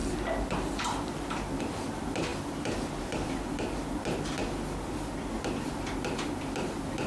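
Marker tapping and sliding on a writing board while letters are written: a faint string of irregular clicks, two or three a second, with a few short scratchy strokes.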